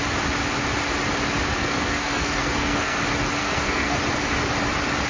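Car engine idling with the air conditioning switched on: a steady whir with a constant hum.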